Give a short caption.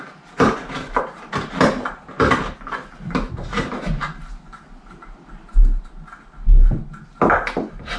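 Pliers squeezing and scraping around the rim of a small steel cat-food tin, flattening the sharp lip left by its pull-off lid: a run of irregular metallic clicks and scrapes.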